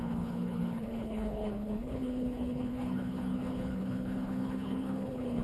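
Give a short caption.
Honda Civic EG6's stock B16A 1.6-litre DOHC VTEC four-cylinder engine running hard at high revs, heard from inside the cabin.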